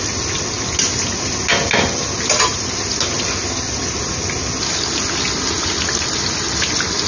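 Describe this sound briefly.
Onion bhajis deep-frying in hot oil: a steady high sizzle, with a few short sharp knocks now and then.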